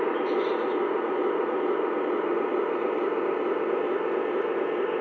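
Lionel O-gauge Amtrak Acela train set running past on three-rail track: a steady, unbroken whirr of the wheels and motors.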